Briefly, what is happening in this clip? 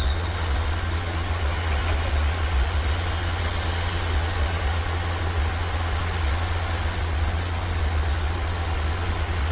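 Diesel engines of a KiRo 185 series diesel railcar idling at a standstill: a steady low rumble.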